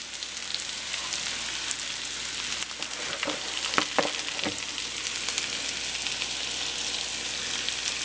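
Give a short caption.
Cornmeal-breaded okra and yellow zucchini sizzling in hot oil and bacon grease in a cast iron skillet: a steady frying hiss with scattered pops. The sizzle builds as more canola oil is poured in around the pieces.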